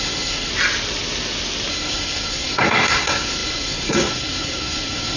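An egg knocked against the rim of a glass measuring cup and cracked open: a few sharp knocks about two and a half seconds in and one more a second later. Under it, the faint steady sizzle of diced vegetables frying in a skillet.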